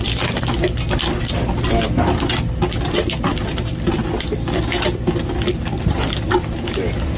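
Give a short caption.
A bar of soap being grated on a stainless-steel box grater: a run of short scraping strokes.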